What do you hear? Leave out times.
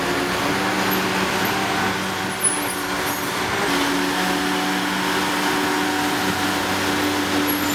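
Hitachi ZX800 excavator's heavy diesel engine running steadily under load, over the noise of street traffic.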